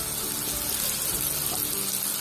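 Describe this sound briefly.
Cauliflower florets frying in hot oil in a nonstick kadai: a steady sizzle, with a few light knocks as a wooden spatula scoops the browned florets out of the pan.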